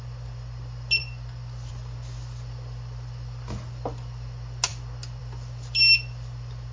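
Bench DC power supply beeping as its buttons are pressed, a short beep about a second in and a longer one about six seconds in, with a few clicks from its controls over a steady low hum.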